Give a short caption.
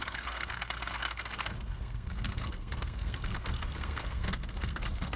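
Wheels of a boat-launching trolley rolling over a rough concrete slipway under a loaded inflatable boat.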